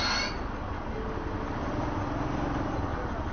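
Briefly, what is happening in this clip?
Motorcycle engine running steadily at low riding speed, a continuous low rumble.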